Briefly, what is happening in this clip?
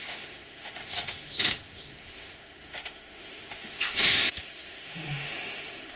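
Birds calling in several short bursts of rapid, high notes, with a few sharp clicks in between.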